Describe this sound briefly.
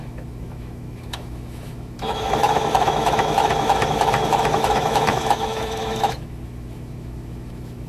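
Singer sewing machine stitching a seam through pieced quilt-block fabric, running in three stretches with short stops between.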